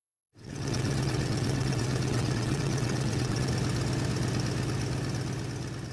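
An engine running steadily with an even low drone. It starts suddenly about half a second in and fades out near the end.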